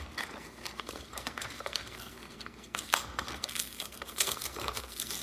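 Plastic pudding cups being handled and their peel-off lids torn open: a run of crinkling and crackling with scattered sharp clicks.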